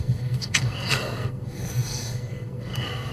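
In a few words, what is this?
breathing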